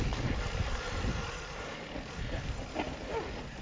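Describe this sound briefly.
Mountain bike riding downhill on a dirt trail covered in dry leaves: wind buffeting the microphone over the rumble of the tyres.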